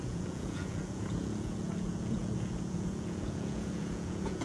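A 23-90 Baker steam traction engine running under load on a Baker fan: a steady rush of fan air and working machinery with a constant low hum. The hum steadies about a second in.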